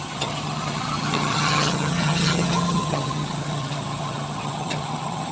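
A motor vehicle passing on a nearby road: its engine and tyre noise swell to a peak about two seconds in, then fade away.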